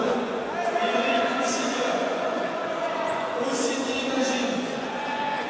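Several men's voices shouting and calling out, overlapping one another, with no clear words.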